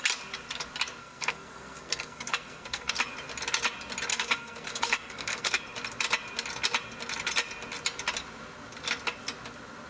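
A fast, irregular run of sharp metallic clicks and clanks from the floor jack and jack stand as the heavy truck shifts on a fully extended jack stand and is jacked back up.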